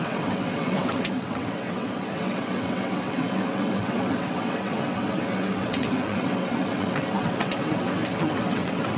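Steady drone of a Case IH MX170 tractor and its New Holland 1432 discbine mowing alfalfa, heard from inside the tractor cab, with a few sharp clicks and rattles.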